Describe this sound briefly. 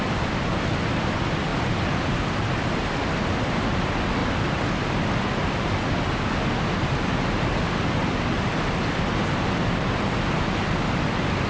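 Floodwater flowing over a road, a steady rushing noise.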